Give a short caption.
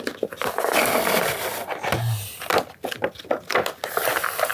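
Old BuildTak adhesive sheet being pulled off a metal 3D printer build plate: the glued backing tears loose in irregular crackling rips, in a run of pulls with short pauses between them.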